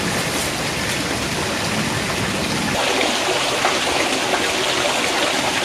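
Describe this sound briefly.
A creek running: a steady rush of flowing water.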